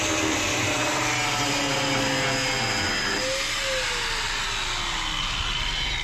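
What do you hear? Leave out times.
DeWalt angle grinder with a cut-off wheel cutting steel threaded rod.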